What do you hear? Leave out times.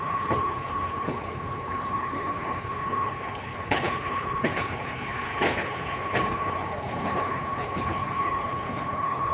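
Mumbai suburban local electric train running along the line, heard from an open coach doorway: a steady rumble with a steady high whine, and wheels clicking over rail joints at irregular intervals.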